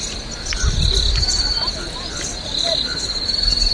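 Insects trilling, a high-pitched steady buzz that comes and goes in stretches of a second or so, with a brief low thump about a second in.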